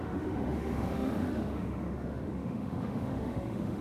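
Steady cabin noise inside a moving Perodua Axia: engine and road noise, swelling slightly in the first second.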